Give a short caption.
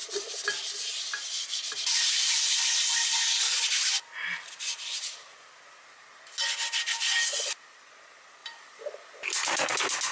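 Paper towel wiping oil over the surface of pans being seasoned, including a cast iron griddle pan. The scratchy rubbing comes in several separate spells, one with quick back-and-forth strokes.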